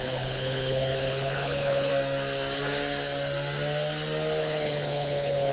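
Small petrol engine of roadworks equipment running steadily, one pitch with overtones that rises slightly and falls back about three and a half to four and a half seconds in.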